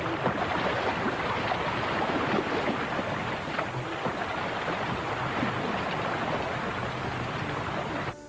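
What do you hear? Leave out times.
Rushing, splashing river water as kayak paddles churn through choppy rapids: a dense, steady wash with small crackling splashes.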